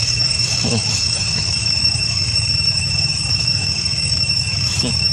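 Steady insect chorus, a high continuous trill, over a constant low rumble. Two brief faint chirps cut in, about half a second in and again near the end.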